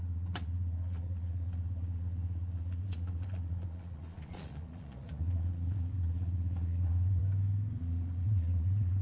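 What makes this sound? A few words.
printer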